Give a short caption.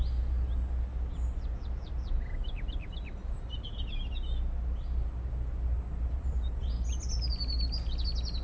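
Small birds chirping and giving short rapid trills on and off, with a few sweeping calls, over a steady low rumble.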